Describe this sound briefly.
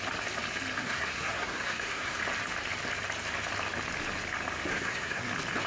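Flour-battered squid pieces deep-frying in hot cooking oil: a steady, dense crackle and sizzle.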